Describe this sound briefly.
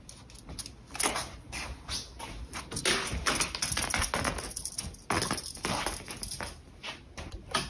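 Scattered rustles, scratches and soft taps of a cat playing with a toy, pawing and scrambling over tatami mats and cushions.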